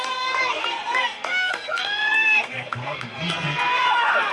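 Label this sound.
crowd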